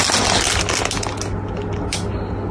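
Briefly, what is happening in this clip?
Clear plastic bags of Lego Technic pieces crinkling as they are picked up and handled, in bursts.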